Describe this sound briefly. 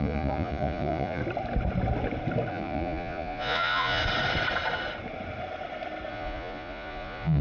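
Scuba diver breathing through a regulator underwater: short hissing inhalations alternate with louder bubbling bursts of exhaled air, several breaths at uneven intervals.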